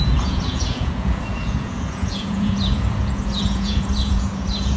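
Small birds chirping in quick runs of short, falling chirps, repeated several times over a low rumble; a faint steady hum comes in about halfway through.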